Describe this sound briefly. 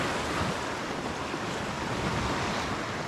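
Ocean waves washing and surging over shoreline rocks, with wind buffeting the microphone.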